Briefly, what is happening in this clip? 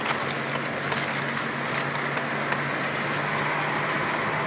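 A car driving along a city street, heard from inside the cabin: steady road and engine noise.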